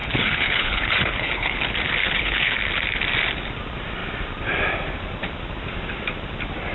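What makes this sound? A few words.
plastic bag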